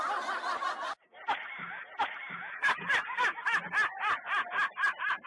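Laughter. A dense stretch of laughing cuts off under one and a half seconds in, then a man laughs hard in short, quick bursts, about three a second.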